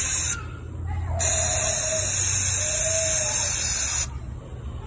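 Aerosol can of black spray paint hissing onto the water in a dipping tub, in two bursts. The first cuts off about half a second in; the second runs from about a second and a half to about four seconds. The spraying lays a paint film on the water for hydro dipping.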